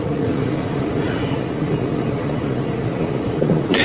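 A steady low drone from the TV episode's soundtrack playing in the room, with a short sharp sound at the very end.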